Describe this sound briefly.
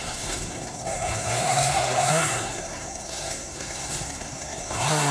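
Chainsaw engine running steadily at idle.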